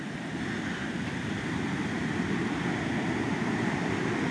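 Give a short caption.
Ocean surf breaking and washing up a beach, a steady rushing noise, with wind buffeting the microphone.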